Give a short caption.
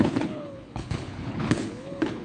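Fireworks display: aerial shells bursting one after another, about a dozen sharp bangs in quick, uneven succession.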